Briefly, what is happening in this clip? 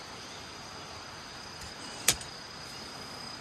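Plastic pole clips of a BUNDOK Solo Dome BDK-08 tent snapping onto its poles during pitching.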